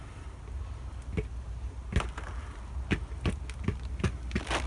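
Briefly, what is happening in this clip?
Hands sifting potting compost and shaking soil from a potato plant's root clump over a plastic sheet: a scatter of light, irregular taps and knocks as soil and small potatoes drop.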